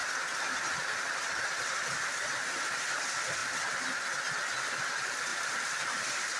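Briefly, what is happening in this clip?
Heavy hail pelting the ground and lawn during a hailstorm, a dense, steady hiss.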